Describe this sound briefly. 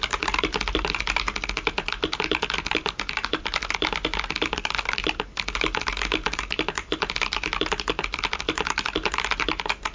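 Fast typing on a KBD67 R3 mechanical keyboard with a blue acrylic case and Durock T1 tactile switches (67 g springs, lubed and filmed): a dense, steady patter of keystrokes with a few short breaks.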